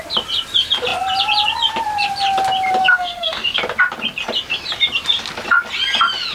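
Young chicks peeping in many quick high-pitched chirps. Over them a chicken gives a long, drawn-out crow on one steady note, briefly at the start and then for a couple of seconds.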